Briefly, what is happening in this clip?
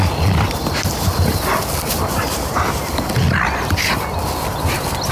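Two dogs play-wrestling on grass.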